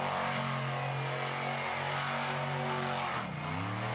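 Monster truck engine held at high revs while the truck spins donuts in the dirt. About three and a half seconds in the revs drop briefly, then climb back up.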